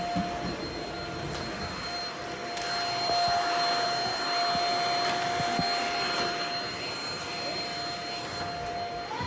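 Vacuum cleaner running steadily on a hard floor, a high motor whine over a rushing airflow noise that swells louder about three seconds in, with a few faint clicks.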